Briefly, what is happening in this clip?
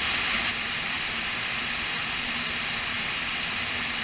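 Cessna O-2A in level flight heard from a camera on its wing: the steady drone of its two push-pull Continental IO-360 piston engines and propellers under a heavy rush of wind.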